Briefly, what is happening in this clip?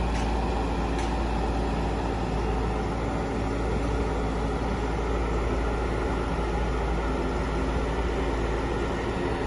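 MC10 single-drum road roller's diesel engine running steadily at a constant drone, with a deep low rumble.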